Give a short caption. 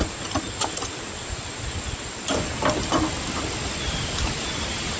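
Hydraulic floor jack being pumped by its long handle.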